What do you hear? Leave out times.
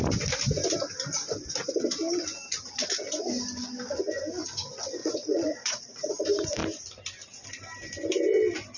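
Domestic pigeons cooing over and over, short low calls one after another.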